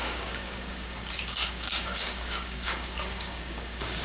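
Steady low hum of room tone, with a run of about seven faint, quick clicks about a second in that stop before the three-second mark.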